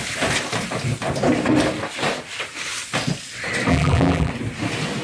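People eating tortilla chips: irregular crunches and crackles of chips being bitten and picked off a foil-lined tray, the sharpest about one and a half and four seconds in.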